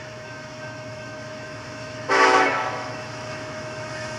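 Diesel freight locomotive's air horn giving one short blast about halfway through, over the steady rumble of a passing freight train with a constant whine.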